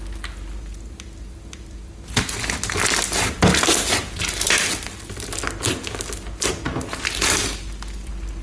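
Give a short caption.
Clear slime packed with glitter and beads being stretched, squeezed and kneaded by hand, making dense runs of small crackles and squishes.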